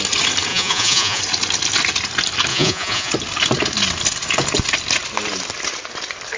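Eggs frying in hot oil in a pan: a dense crackling sizzle dotted with small pops, starting as an egg goes into the pan and easing off near the end.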